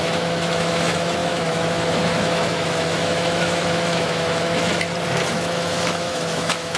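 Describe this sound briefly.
High-reach demolition excavator crushing the concrete of a building's upper floors with its hydraulic jaw: continuous crunching and crackling with scattered sharper knocks over the machine's steady hum and high whine.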